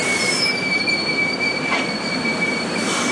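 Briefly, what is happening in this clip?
NJ Transit commuter train of Comet coaches rolling slowly past and braking to a stop, its wheels clacking over the rail joints.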